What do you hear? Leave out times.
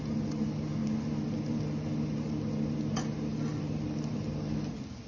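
Diced onions and green chilies sizzling in oil in a steel pan, a steady hiss.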